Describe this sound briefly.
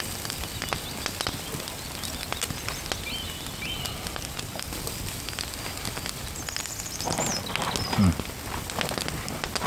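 Wood campfire crackling, with many irregular sharp pops and snaps.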